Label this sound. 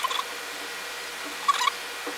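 squeak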